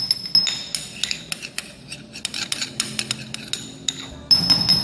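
Metal spoon scraping and clinking against a small white dish and the rim of a glass jar as thick paste is scraped off into oil: many quick, irregular clicks and scrapes.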